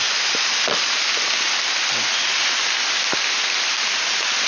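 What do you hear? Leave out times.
Steady rain falling on forest leaves, an even hiss, with a few sharp taps from drops.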